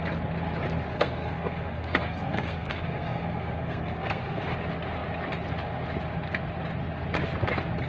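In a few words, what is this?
boat engine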